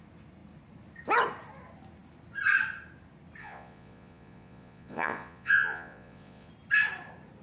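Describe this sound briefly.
French bulldog puppies yapping.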